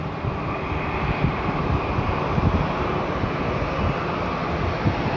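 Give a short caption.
Aircraft engine noise heard from the ground, a steady rumble with slow swells.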